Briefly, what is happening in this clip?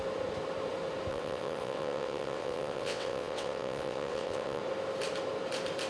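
Steady hum of room air conditioning.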